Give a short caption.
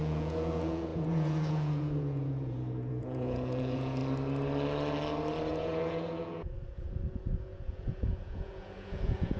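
Engines of classic rally cars running on a mountain road, the note rising and falling as they climb.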